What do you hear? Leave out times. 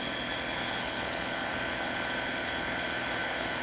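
Steady mechanical hum carrying several steady tones, typical of a running aquarium's equipment, with a handful of sharp clicks scattered through.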